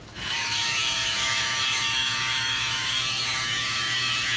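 Electric razor buzzing steadily while held against the face to shave; it starts about half a second in, after dead silence.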